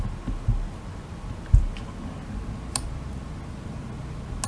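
A few sharp computer mouse clicks, one about three seconds in and two close together near the end, with a soft low thump about two seconds in.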